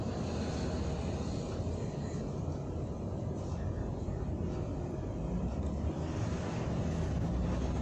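A steady low background rumble, like a distant running engine, with no distinct events.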